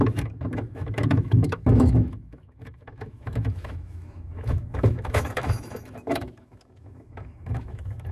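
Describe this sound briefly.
Irregular metallic clicks, clinks and knocks of hand work on the wire terminals inside an RV automatic transfer switch box, as terminal nuts and wires are handled with gloved hands.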